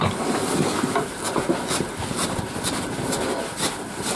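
Hand-stripping a miniature schnauzer's wiry coat with a stripping tool: short, faint pulling strokes at an irregular pace, about two or three a second, as the dead top layer of coat is plucked out.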